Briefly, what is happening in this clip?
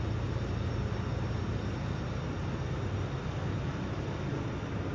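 Volvo VNL truck tractor's diesel engine idling with a steady low hum.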